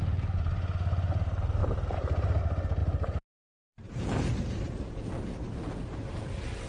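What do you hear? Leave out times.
Bajaj Pulsar NS125's single-cylinder engine running steadily.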